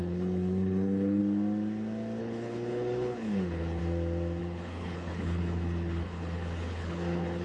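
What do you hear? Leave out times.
Toyota Camry 2.5-litre four-cylinder engine running through a Magnaflow Street Series cat-back exhaust while driving.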